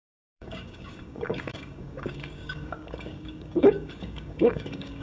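Drinking from an insulated straw-lid water bottle: small clicks and handling of the bottle, then three loud gulps about a second apart near the end.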